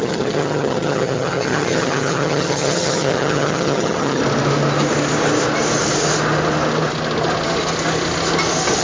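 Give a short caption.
Class 08 diesel shunter's engine running steadily as the locomotive moves slowly along the track, with light clicks and squeals from the wheels.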